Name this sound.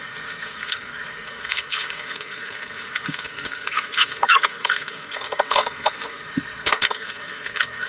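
parts handling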